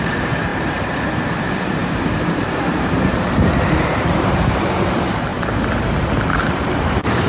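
Steady background of road traffic and street noise at a level crossing with the barriers down. The crossing's warning alarm tones cut off in the first instant.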